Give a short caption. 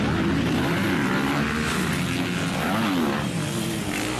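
Several motocross dirt bikes racing on the track, their engines revving up and down as they power over the jumps, the pitches of several machines overlapping.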